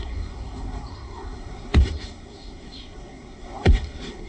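Sledgehammer striking a roll of toilet paper on grass: two heavy blows about two seconds apart, the second near the end.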